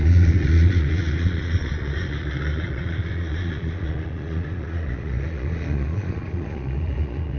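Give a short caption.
Double-stack container well cars of a freight train rolling past, with a steady rumble of steel wheels on the rails.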